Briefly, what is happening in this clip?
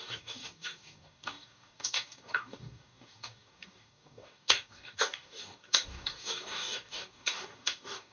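Close-up eating sounds of a meal eaten by hand: fingers mixing rice against a steel plate and wet chewing with lip smacks, heard as many irregular sharp clicks and smacks.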